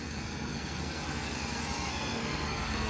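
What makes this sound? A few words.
garbage truck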